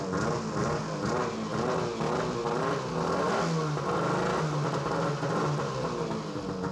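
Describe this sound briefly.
Arctic Cat snowmobile's two-stroke engine, warm and running on a stand, revved up and down again and again as the throttle is worked to load the engine and check that the clutches shift.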